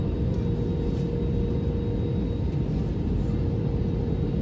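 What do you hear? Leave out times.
Airbus A321neo cabin in flight: the steady rush and rumble of air and the Pratt & Whitney PW1133G geared turbofan engines.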